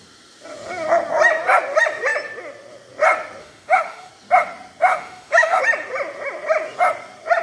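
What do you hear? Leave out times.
Stray dogs barking in rapid, overlapping runs of barks.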